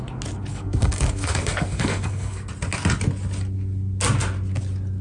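Printed D&D wilderness terrain tiles being handled and set down on the table: a quick run of light clicks and taps for the first three and a half seconds, then a couple of single taps.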